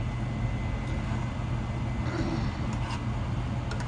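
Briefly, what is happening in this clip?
A utensil clinking and scraping now and then against a metal roasting pan while vegetables and ravioli in sauce are stirred, over a steady low hum.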